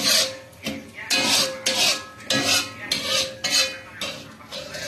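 A cooking utensil scraping and stirring against a metal pan in quick rasping strokes, about two a second, with a faint metallic ring.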